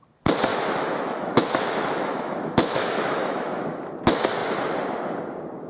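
AR-15 rifle firing five single shots at an unhurried pace, about a second to a second and a half apart, each crack trailing off in a long echo.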